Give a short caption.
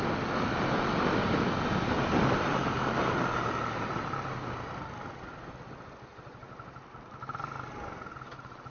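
Yamaha YB125SP's 125 cc single-cylinder four-stroke engine running on the move.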